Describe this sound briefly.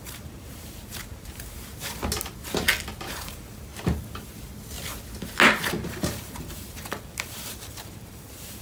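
White textured slime being stretched, folded and squeezed by hand, giving irregular soft clicks, crackles and pops.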